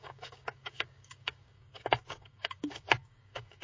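Scattered light clicks and taps of a travel electric kettle being handled and its power cord plugged in, with a couple of sharper clicks a little past the middle.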